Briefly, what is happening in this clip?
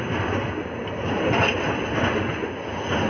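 Loaded BOXN freight wagons rolling directly over the camera between the rails: steel wheels clattering on the track.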